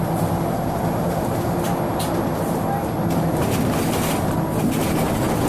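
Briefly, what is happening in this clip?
Wright Solar single-deck bus heard from inside, a steady drone of its engine and ZF automatic gearbox with a tonal hum.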